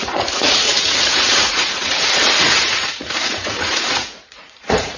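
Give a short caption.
Plastic packaging crinkling and rustling as a shrink-wrapped box is torn open and a plastic-wrapped hook strip is pulled out.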